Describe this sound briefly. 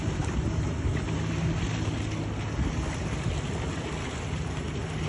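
Twin outboard motors of a Grady-White center-console boat running at speed, a steady low drone that slowly fades as the boat moves away. Wind buffets the microphone and water rushes underneath.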